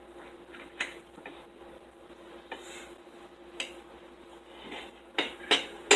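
Metal forks clinking and scraping against plates during a meal: a few light clinks, then three sharper ones in quick succession near the end, over a faint steady hum.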